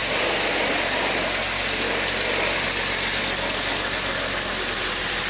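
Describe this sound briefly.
2005 Porsche 911 Carrera 4S's 3.6-litre flat-six engine running at a steady idle, heard close at the open engine bay.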